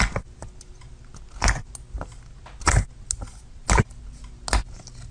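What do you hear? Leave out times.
Thick white slime being poked, pressed and folded by fingers, giving sharp wet pops and crackles as pockets of air in it burst.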